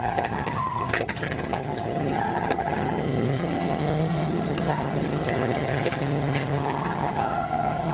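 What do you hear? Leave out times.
Nissan 240SX's stock four-cylinder KA24 engine running hard under load, heard from inside the cabin.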